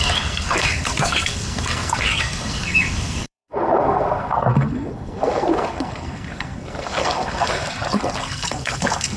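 Legs wading through shin- to knee-deep floodwater, the water sloshing and splashing in irregular strokes with each step. The sound drops out completely for a moment about three and a half seconds in, then the sloshing carries on more softly.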